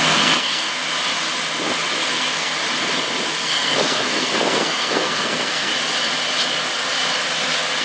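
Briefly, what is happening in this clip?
John Deere S690 combine harvester running at work in canola: a steady engine hum under the whir and hiss of its threshing and chaff-spreading machinery.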